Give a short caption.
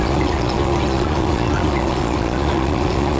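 Running aquarium: a stream of air bubbles and filter water trickling and splashing, with scattered small drips and pops over a steady low hum.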